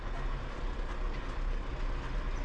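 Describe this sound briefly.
Tractor diesel engine running steadily.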